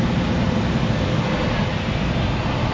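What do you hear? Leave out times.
Steady low mechanical rumble with a faint steady hum.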